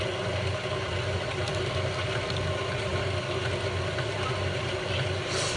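KitchenAid tilt-head stand mixer running steadily, its motor humming as the beater whips cake batter in a stainless steel bowl.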